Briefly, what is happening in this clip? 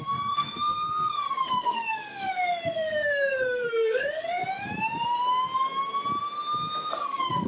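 Wailing siren.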